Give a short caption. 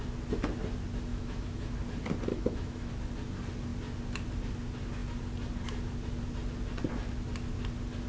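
Scattered light clicks and taps over a steady low hum: a cat's paws and claws on carpet as it pounces after a laser dot.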